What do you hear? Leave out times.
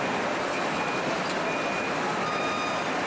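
A vintage Perley Thomas streetcar rolls slowly past amid street traffic.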